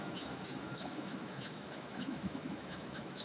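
Red felt-tip marker writing on a paper card: faint, short high scratchy strokes, about four a second, as letters are drawn.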